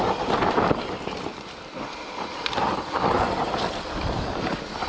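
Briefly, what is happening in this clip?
Wind buffeting the camera microphone while an electric mountain bike descends a rough dirt trail, with tyres rumbling and the bike knocking and rattling over bumps.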